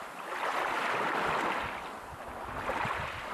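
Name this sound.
ocean waves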